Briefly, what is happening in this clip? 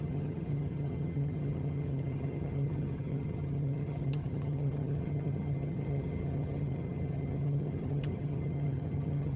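Cabin noise of a Boeing 717 climbing after takeoff: its Rolls-Royce BR715 turbofans and the airflow make a loud, even rumble with a faint steady whine above it.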